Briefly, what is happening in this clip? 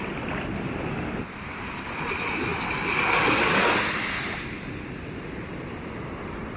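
Small waves washing onto a sandy shore, swelling and fading in several surges, with wind rumbling on the microphone.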